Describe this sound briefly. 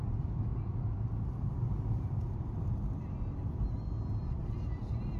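Steady low road and engine rumble inside a moving car's cabin at cruising speed.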